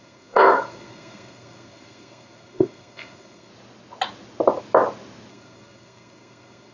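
Wooden spatula knocking against metal loaf pans while batter is spread into them: one sharp knock about half a second in, a couple of lighter taps, then three quick knocks in a row.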